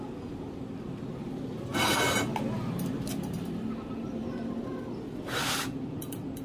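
Two sharp metal clanks with a brief ring, the louder about one and a half seconds in and the second about five seconds in, followed by a few faint ticks, over a steady low hum.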